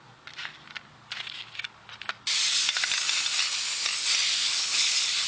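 Light clicks and rustling as small plastic toy spiders are tipped out onto cardboard. About two and a half seconds in, an aerosol can of black spray paint starts spraying in a loud, steady hiss.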